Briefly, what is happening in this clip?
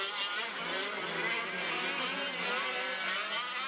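Several Losi 5ive-T 1/5-scale RC race trucks' small two-stroke gas engines running together, their whining pitches rising and falling over each other as the throttles are opened and closed.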